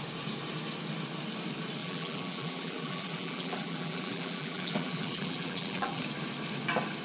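Chicken deep-frying in a pan of hot oil, a steady sizzle, with a couple of sharp clicks near the end.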